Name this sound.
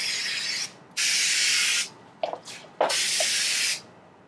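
spray can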